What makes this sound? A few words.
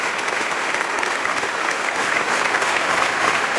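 applause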